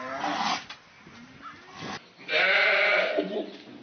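A goat bleating loudly once, a single call about a second long, past the middle.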